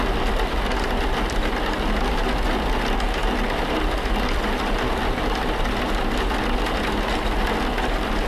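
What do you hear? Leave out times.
Steady rain pattering on window glass.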